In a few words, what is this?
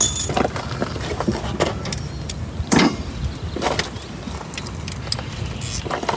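hand tools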